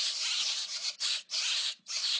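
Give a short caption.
A brood of nestling birds giving hissing, hoarse begging calls, several chicks at once in a run of bursts with short breaks: hungry chicks begging for food.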